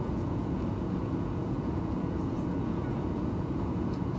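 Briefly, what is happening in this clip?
Jet airliner cabin noise heard from a window seat beside the engine on the descent to landing: the engine and rushing airflow as a steady, deep, unbroken noise.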